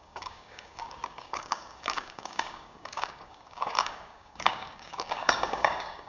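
Footsteps crunching and clinking over broken glass, plaster and wood debris on a littered floor, an uneven run of crunches that grows busier and louder in the last couple of seconds.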